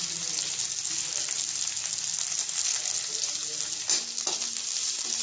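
Green chillies and chopped garlic sizzling in hot oil in a black kadai as a tempering, a steady hiss, with a short knock about three and a half seconds in.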